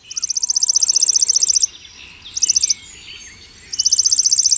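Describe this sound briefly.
Chipping sparrow singing: a few single high chip notes.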